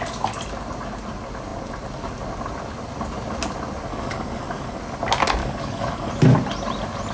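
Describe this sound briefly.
A large pot of liquid simmering on a gas stove while a ladle stirs it, with a few sharp knocks of the ladle against the pot.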